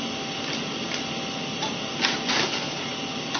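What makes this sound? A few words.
crackers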